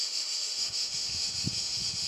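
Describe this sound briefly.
Steady high-pitched chorus of insects.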